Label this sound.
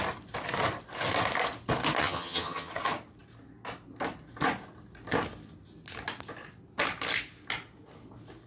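plastic toy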